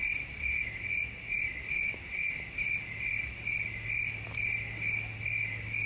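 Cricket chirping steadily in an even rhythm, about two short high chirps a second, over a low hum.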